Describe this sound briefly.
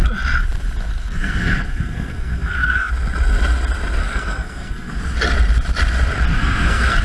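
Wind buffeting an action camera's microphone during a run down a groomed ski slope, with the hiss and scrape of snow sliding underfoot.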